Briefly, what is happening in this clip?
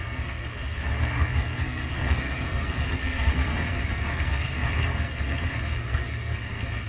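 Motorcycle at highway speed: wind rushing and buffeting the microphone over the engine and road rumble.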